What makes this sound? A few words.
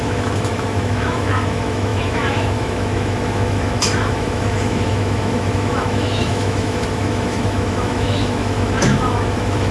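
coffee machine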